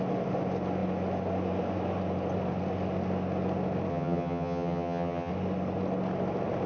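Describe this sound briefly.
Cabin noise of a Saab 340B turboprop airliner climbing out after takeoff: the steady drone of its twin General Electric CT7 turboprop engines and propellers, with a deep, even propeller hum under a rushing airflow noise.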